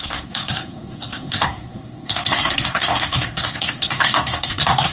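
Typing on a computer keyboard: a few scattered keystrokes at first, then fast continuous typing from about two seconds in, with one sharp, louder keystroke near the end.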